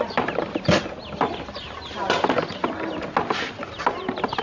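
Plastic toy balls dropped one at a time into an empty plastic basin, each landing with a sharp clack, about one a second. Birds peep and chirp in the background.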